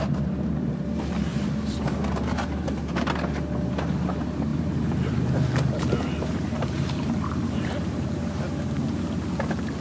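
A Zodiac inflatable boat's outboard motor running at a steady speed with a low hum, easing off just before the end, with scattered light knocks over it.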